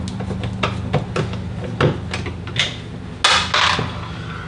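Screwdriver tapping, scraping and clicking against the screws and plastic-and-metal mounting parts of an LED ceiling light fixture as it is lined up and screwed to the electrical box, with a sharper knock about two seconds in and a louder double knock about three and a half seconds in. A low steady hum runs underneath.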